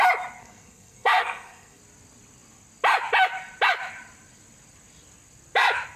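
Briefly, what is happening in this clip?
Coyote barks imitated on an MFK latex diaphragm call, blown in quick bursts of air with the call held loose and tilted forward to give a raspy tone. Short barks come singly and in quick runs of two to four.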